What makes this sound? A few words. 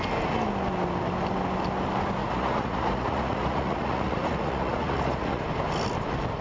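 sports car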